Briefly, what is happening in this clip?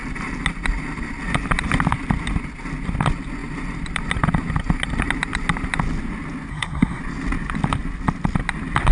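Wooden sled gliding over snow behind a pair of huskies: a steady rushing hiss of the runners, broken by many irregular sharp knocks and clicks as the sled jolts along the trail.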